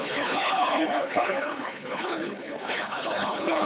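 Voices talking and chattering, several people at once, with a large-hall echo.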